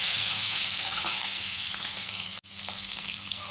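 Peeled boiled eggs sizzling loudly as they fry in hot mustard oil in a metal kadhai, with a metal spatula stirring them in the later part. The sizzle breaks off for an instant a little before three seconds in.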